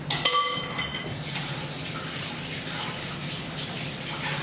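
A short ringing clink, then a kitchen tap running steadily for about three seconds.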